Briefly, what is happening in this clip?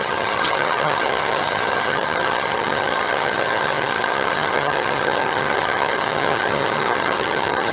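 Metal lathe cutting the face of a cross-drilled, vented cast-iron brake rotor from a Porsche Boxster.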